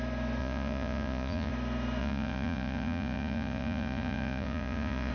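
Kubota BX sub-compact tractor's three-cylinder diesel engine running steadily while the hydraulic backhoe pulls the tractor backward out of deep mud, with a constant hum and thin steady whining tones over it.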